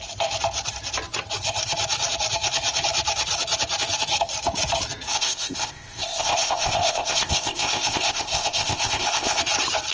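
Hand wire brush scrubbing rusty steel at a motor-mount bolt on the engine block in fast back-and-forth strokes, cleaning the surface down for a good ground connection. The scrubbing pauses briefly about five and a half seconds in, then resumes and stops just before the end.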